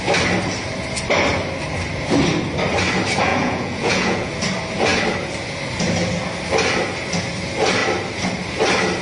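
A series of irregular knocks and thuds, roughly one a second, over a steady low hum.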